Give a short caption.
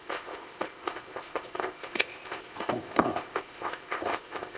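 Irregular small clicks and taps of wire ends, terminal nuts and hand tools being handled at an electric motor's terminal box.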